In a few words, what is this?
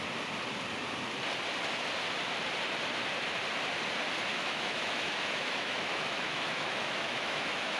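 rain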